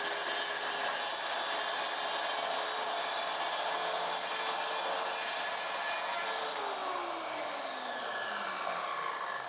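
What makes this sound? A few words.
circular saw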